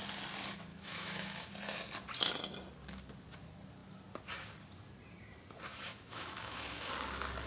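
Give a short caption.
Utility knife blade drawn through a dense foam sponge sheet along a steel ruler.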